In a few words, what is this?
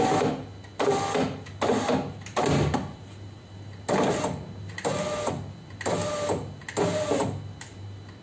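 power window motor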